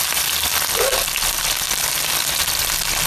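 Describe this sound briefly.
Chicken pieces sizzling in hot olive oil in a nonstick frying pan on high heat: a steady frying hiss, with occasional light scrapes and taps as the pieces are stirred and turned.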